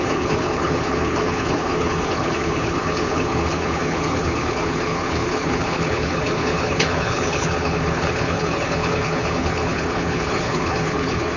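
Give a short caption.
Mother cat purring steadily as her two-week-old kittens nurse, with a few faint, short, high-pitched kitten squeaks as they jostle and scuffle at the teats.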